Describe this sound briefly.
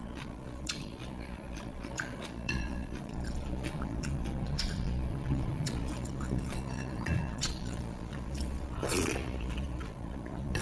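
A person eating soup at close range: chewing and sipping from a spoon, with several louder sips and short clicks of the metal spoon and chopsticks against the ceramic bowl.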